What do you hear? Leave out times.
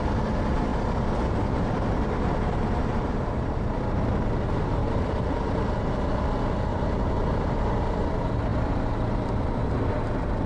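Motorcycle engine running steadily while riding at low speed, with wind noise on the microphone.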